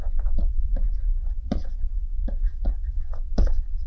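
Stylus tip tapping and scratching on a pen tablet while handwriting, heard as an irregular string of small clicks and ticks over a low steady hum.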